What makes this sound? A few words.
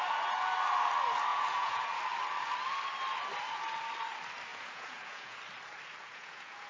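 audience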